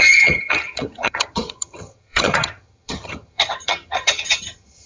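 Steel floor jack and jack stand being worked: a high squeak just after the start, then a series of light metallic clicks, a louder clank about two and a half seconds in, and more clicks as the jack stand is set.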